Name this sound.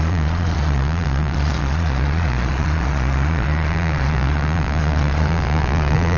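diesel engine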